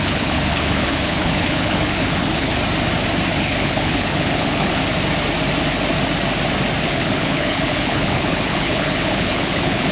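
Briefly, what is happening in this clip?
Vibratory finishing bowl running, its grey triangular tumbling media churning and rattling against each other in a steady, dense clatter, with a steady low hum from the vibratory drive beneath. The media is being run out over the separation screen to part it from the workpieces.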